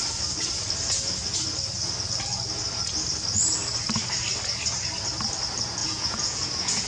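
Steady high-pitched drone of insects in the surrounding trees, over a low rumble, with a couple of faint short clicks.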